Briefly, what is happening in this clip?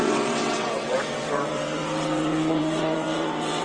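A radio-controlled P-51 Mustang model's O.S. 95 engine and propeller, flying overhead as a steady pitched drone. Its pitch rises and falls as the plane passes and changes speed.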